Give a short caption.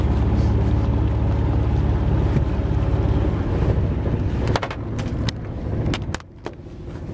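Fishing boat's engine running steadily at low speed, a deep hum.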